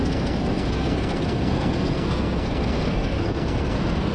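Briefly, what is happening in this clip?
Go-kart engine running steadily through a lap, heard from the driver's seat with wind rushing over the microphone; its pitch rises and falls only a little.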